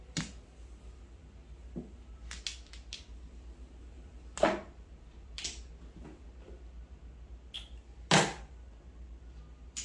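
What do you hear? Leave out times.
Mahjong tiles clacking on a felt-covered table as players draw and discard.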